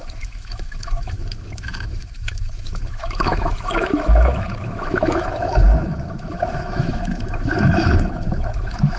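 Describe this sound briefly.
Water sloshing and gurgling around a camera held underwater near the surface.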